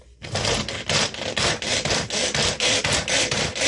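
Hand-operated food chopper with a plastic bowl chopping red onion: rapid, even rasping strokes of the spinning blades through the onion pieces, about three or four a second, starting about half a second in after a single click.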